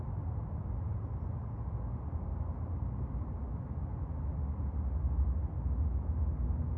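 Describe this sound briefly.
Road traffic noise: a steady low rumble of passing vehicles.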